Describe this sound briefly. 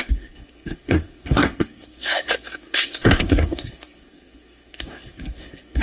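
Blue painter's tape being pulled from the roll, torn and pressed down by hand, with scattered knocks and taps as tape rolls and pieces are set down on a cutting mat.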